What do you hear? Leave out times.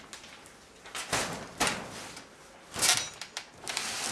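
Irregular short rustles and light knocks, about nine of them spaced unevenly, as a person moves about and handles things in the shed.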